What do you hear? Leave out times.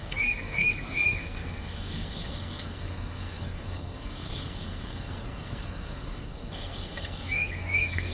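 Steady high-pitched insect chirring, like crickets, in the open air.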